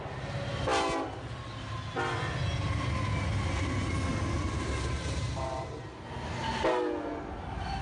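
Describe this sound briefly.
Union Pacific diesel freight locomotives passing close by with a steady low engine rumble, their air horn sounding in several short blasts.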